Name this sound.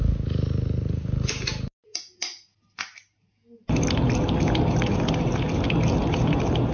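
cat brushing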